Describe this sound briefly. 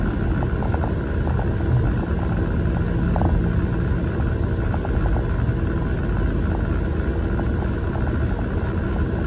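Steady low rumble of tyre and engine noise inside a car cruising on a highway.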